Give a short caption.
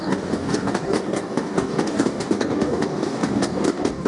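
Steam-hauled train running at speed, heard from an open carriage window: wheels clattering steadily over the rail joints, with the locomotive, GWR 4200-class 2-8-0 tank engine 4270, working ahead under steam.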